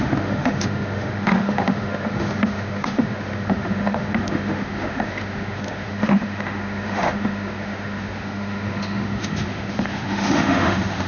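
Scattered sharp clicks and snaps of plastic retaining clips on a truck's A/C evaporator housing being pried loose with a screwdriver, over a steady low hum. Plastic rustles and scrapes near the end as the housing is worked free.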